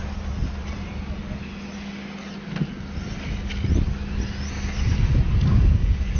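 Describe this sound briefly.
Loud low rumble that swells and fades, over faint rising and falling whines of electric RC touring cars lapping the track.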